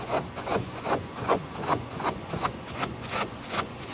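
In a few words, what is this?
crumpled paper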